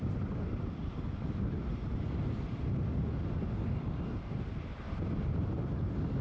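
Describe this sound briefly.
Steady low rumble from the CFM56 jet engines of a Boeing 737-800 airliner in flight, with a few brief dips in level.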